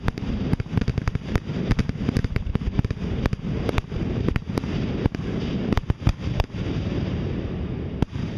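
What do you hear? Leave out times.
Fireworks finale barrage.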